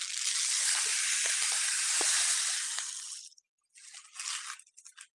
Sound effects > Objects / House appliances
adding-oat-flakes-to-bowl
Dry oats falling into a bowl with a soft rustle. Recorded with Zoom H6 and SGH-6 Shotgun mic capsul
pour, oats, cereal, oatmeal, kitchen, bowl